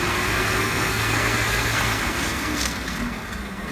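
Large truck's engine running, heard from inside the cab; about two and a half seconds in the revs fall away as the driver works the gear lever, then the engine picks up again near the end.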